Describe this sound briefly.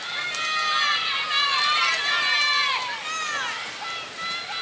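Raised voices shouting encouragement to racing rowing crews.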